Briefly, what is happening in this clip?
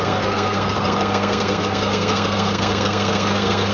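Benchtop drill press motor running with a steady hum.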